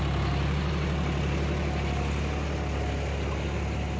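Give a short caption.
John Deere 5310 tractor's three-cylinder diesel engine running steadily under load as it pulls a reversible disc plough through dry soil.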